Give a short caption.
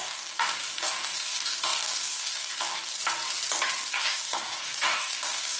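Shishito peppers frying in perilla oil in a wok, sizzling while a wooden spatula stirs them and clicks and scrapes against the pan.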